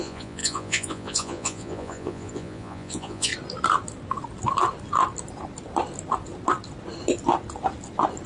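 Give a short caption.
Close-miked mouth sounds of baked clay (Punjab ki mitti) being chewed: irregular crisp crunches and small clicks.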